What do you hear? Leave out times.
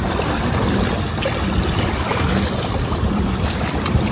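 Sea water sloshing against a kayak hull as it moves over open-ocean chop, with wind on the microphone.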